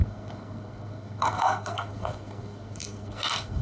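A few short scratchy taps and rustles of a fineliner pen and paper being handled on a desk, in small bursts spread over a few seconds, the loudest about one and a half seconds in.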